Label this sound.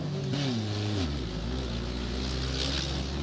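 car engine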